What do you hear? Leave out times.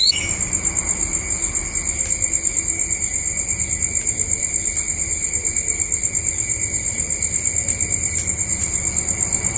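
Crickets chirping in a continuous, fast-pulsing night chorus. A few short rising chirps cut through it.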